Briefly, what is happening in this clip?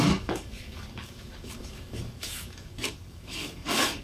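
4×6 inch photo paper being handled and slid into an inkjet printer's rear paper feed: paper rustling and sliding with a run of small plastic clicks and taps from the feed's paper guide.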